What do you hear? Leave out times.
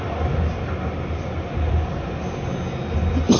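Interior running noise of a Luas Class 3000 tram in motion: a steady low rumble from the wheels and running gear.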